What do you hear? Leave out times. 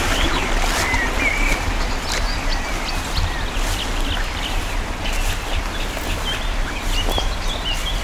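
Small songbirds chirping and twittering over open-air background noise.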